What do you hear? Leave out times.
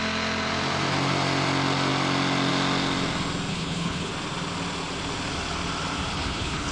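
Electric drill with a hole saw cutting through a white-faced plywood board.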